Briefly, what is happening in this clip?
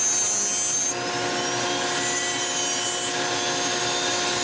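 A Foredom flexible-shaft rotary tool with a carbide burr grinding into a white cedar block. It makes a continuous rough rasping over a steady machine hum.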